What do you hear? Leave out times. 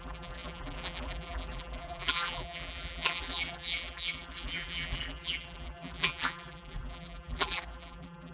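Bottle gourd and fried tilapia sizzling in a wok over a wood fire, a steady hiss with sharp clinks now and then from a metal spoon and spatula striking the pan as the fish is added and stirred.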